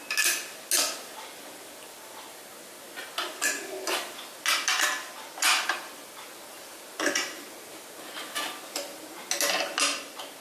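A small metal tuning tool clicking against the tension-lug nuts of a wooden bongo as the lugs are tightened to raise the drumhead's pitch a semitone: about a dozen irregular sharp clicks.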